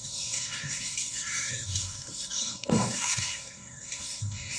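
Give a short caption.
Dry, crumbly chunks of sand and cement crunching and crumbling in bare hands, with grit and small lumps pattering onto a sandy floor.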